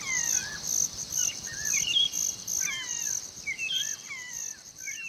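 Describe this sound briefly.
Bushveld ambience: an insect's steady, high-pitched pulsing chirr.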